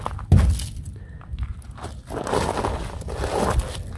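A snowball thuds once against a car's front end about half a second in. A second or two of snow crunching follows near the end.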